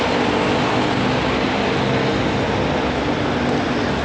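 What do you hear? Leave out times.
City street traffic on rain-wet roads: a steady hiss of tyres and engines of passing cars.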